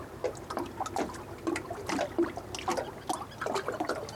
Lithuania, Dusetos, on the brewery pontoon
pontoob footbridge at the local brewery
16 May